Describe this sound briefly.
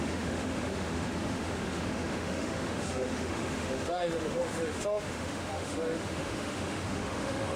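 Steady rush of wind and water over the low drone of a sport-fishing boat's engine while it trolls at sea.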